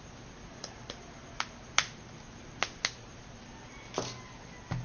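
Small plastic and metal phone repair tools being handled: about ten light, irregular clicks and taps, the sharpest about one and a half seconds in, over near silence.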